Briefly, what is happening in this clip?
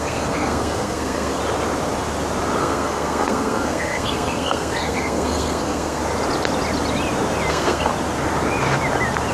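Dawn chorus of small birds chirping and twittering throughout, over a steady hiss.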